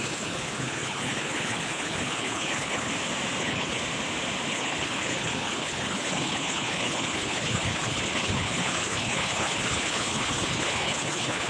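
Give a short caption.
Waterfall: a steady rush of falling water over rock, without a break.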